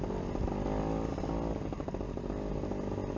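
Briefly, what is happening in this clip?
Scorpa 250 two-stroke trial motorcycle engine, revving up and down over and over in a constant rising and falling buzz while riding slowly over rough, rocky ground.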